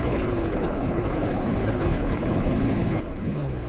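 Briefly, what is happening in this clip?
Kawasaki KX250 dirt bike engine under way, its pitch climbing and falling again and again as it revs up through the gears.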